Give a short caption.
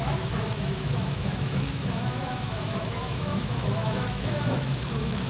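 Raw beef and chicken sizzling on a hot grill plate, a steady fine crackle, with faint voices in the background.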